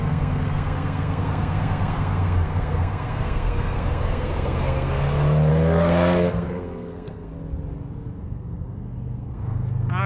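A Mitsubishi Lancer Evolution X's turbocharged four-cylinder, fitted with an aftermarket exhaust and test pipe, running loud alongside an open car window with heavy wind rush. The engine note rises as it accelerates away, and the loud noise cuts off suddenly about two-thirds of the way through, leaving a quieter engine hum.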